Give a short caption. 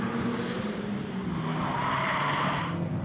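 Ford Focus RS Mk1's turbocharged four-cylinder engine driven hard, its revs rising and falling through the gears, with tyres squealing at several points as it corners.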